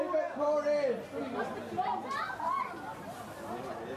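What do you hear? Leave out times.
Several people's voices talking over one another in indistinct chatter.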